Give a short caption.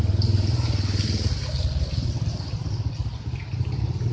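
Rain falling on shallow floodwater, with dripping and trickling: a steady watery hiss over a low rumble.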